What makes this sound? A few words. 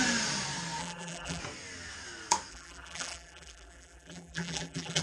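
shop vacuum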